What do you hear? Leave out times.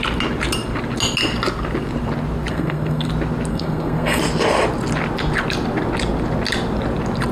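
Close-miked eating of instant fried noodles: chewing and a few slurps. Metal chopsticks tick against the bowl.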